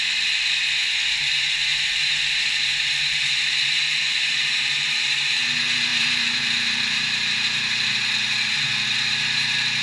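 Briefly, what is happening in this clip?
CNC milling machine running a machining operation.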